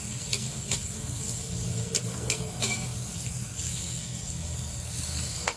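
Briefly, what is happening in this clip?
Sliced onions sizzling in melted butter in a pan, with a spatula stirring them and clicking against the pan now and then. A steady low hum runs underneath.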